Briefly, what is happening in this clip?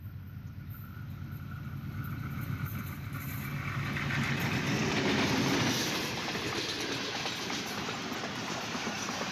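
Pakistan Railways passenger train hauled by a GEU-20 diesel-electric locomotive approaching, passing close by and receding.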